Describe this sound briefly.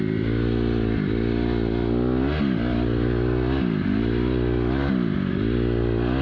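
2006 Honda CRF250R's single-cylinder four-stroke engine running under riding load, its pitch climbing and falling again and again with the throttle.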